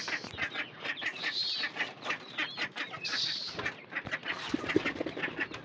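Many small birds chirping rapidly and continuously, with a few brief higher hissing rustles.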